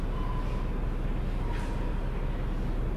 Чоп, у вокзала - at chop's train station - at chops train station
spending time 4am
Закарпатська область, Україна, 27 March